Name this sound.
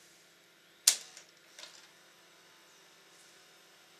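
VCR mechanism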